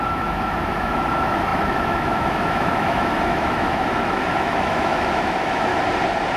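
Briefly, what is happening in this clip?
Freight train hauled by the JR Freight EF81-303 electric locomotive passing through a station at speed.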